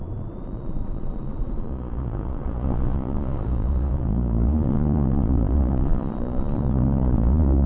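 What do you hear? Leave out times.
Toyota Prado 150's engine pulling steadily through a flooded creek crossing, heard from inside the cabin, with water rushing and splashing against the vehicle. The splashing grows louder as the water gets deeper.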